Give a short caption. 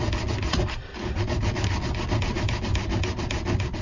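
Hand file rasping back and forth on a welded bullet warded key held in a vise, in about four runs of quick strokes with short pauses between them. The file is taking down the weld so that it won't stop the key going in and out of the lock.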